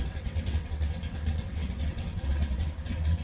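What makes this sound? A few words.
car engine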